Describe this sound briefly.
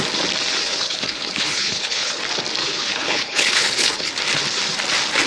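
Wrapping paper and tissue paper being torn and crumpled by several hands at once: continuous rapid ripping and crinkling with frequent sharp tears.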